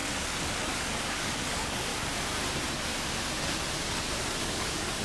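Waterfall rushing steadily, water pouring down a rock face into a pool.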